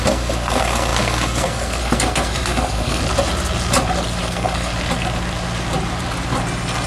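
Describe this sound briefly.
A heavy truck's engine running with a steady low hum, while a small Honda SUV caught under the back of its semi-trailer is dragged along.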